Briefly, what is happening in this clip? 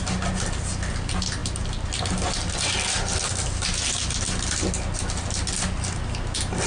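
Short, irregular scratchy handling noises, like tools being shifted on a desk, over a steady low electrical hum.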